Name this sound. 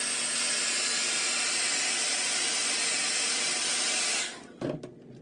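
hair dryer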